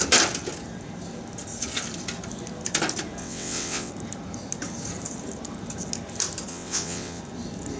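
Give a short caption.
Wood fire crackling in a metal drum barbecue, with irregular sharp pops and snaps. A metal poker stirs and knocks the burning wood, adding clinks and scrapes.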